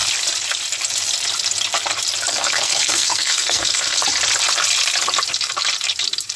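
Battered chicken deep-frying in a pot of hot oil: a steady, crackling sizzle full of tiny pops, dipping slightly near the end.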